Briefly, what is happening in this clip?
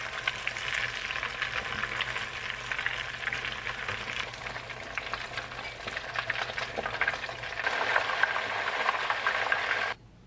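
Breaded croquettes deep-frying in a small pot of hot oil: a dense sizzle with crackling pops.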